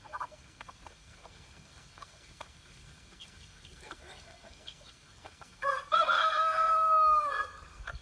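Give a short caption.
Backyard chickens clucking softly on and off as they feed.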